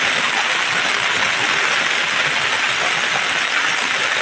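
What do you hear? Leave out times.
Heavy rain falling steadily in an even hiss.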